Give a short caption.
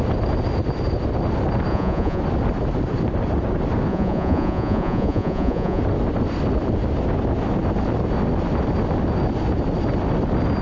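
Steady wind rush and road noise on the microphone of a moving electric motorcycle.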